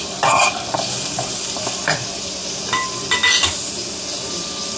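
Sliced onions, garlic, green chillies and whole spices sizzling in oil in a steel kadai. A metal spoon scrapes and clinks against the pan several times over the first few seconds as the mix is stirred. After that only the steady sizzle is left.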